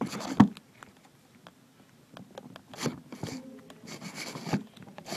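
Camera handling noise: a sharp knock at the start and another about half a second in, then scattered clicks and rustling as the fallen camera is picked up and moved.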